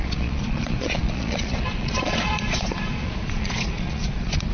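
Light clicks and taps of a cardboard phone box and its tray being handled as a phone is lifted out, a few sharp ones about a second and two and a half seconds in, over a steady low background rumble.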